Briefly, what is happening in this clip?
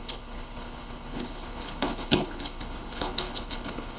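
Small scattered clicks and taps of a hand screwdriver and small screws being handled.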